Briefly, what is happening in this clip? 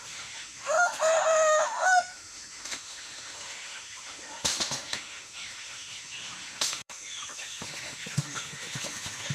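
A crowd of broiler chickens squawking and flapping their wings as they are tipped from baskets into plastic crates.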